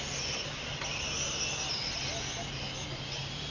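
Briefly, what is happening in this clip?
Electric 1/10-scale M-chassis RC cars on 21.5-turn brushless motors, their motors and gears whining as they run the circuit, the high whine swelling and fading as cars accelerate, brake and pass. A steady low hum lies underneath.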